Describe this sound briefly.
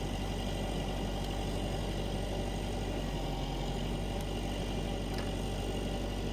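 Woodland Mills HM130Max portable sawmill running steadily, its engine driving the band saw blade through a spruce log.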